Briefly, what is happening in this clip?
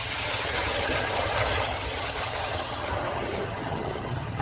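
Minced boiled honey mushrooms dropped into hot oil in a frying pan.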